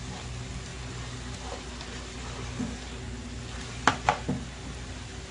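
Shrimp, zucchini and tomatoes sizzling steadily as they fry in butter in a nonstick pan. A slotted spatula stirs them and knocks sharply against the pan twice about three and a half seconds in.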